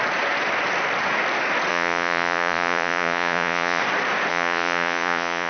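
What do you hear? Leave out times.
Audience applauding steadily.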